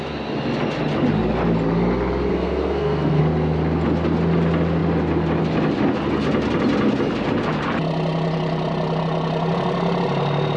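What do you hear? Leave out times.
Mack truck's diesel engine pulling a lowboy trailer uphill. The revs climb and fall back several times.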